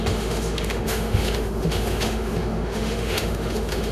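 Gobi Manchurian (fried cauliflower in thick sauce) being stirred in a nonstick pan with a silicone spatula: soft, irregular wet squelches and small pops from the sauce, with one light knock a little over a second in.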